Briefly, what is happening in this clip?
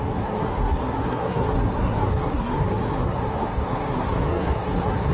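Steady traffic noise from the elevated highway overhead, with wind buffeting the microphone.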